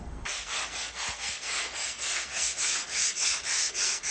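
Hand sanding a plywood panel with sandpaper on a sanding block, stroked back and forth about three times a second, starting about half a second in.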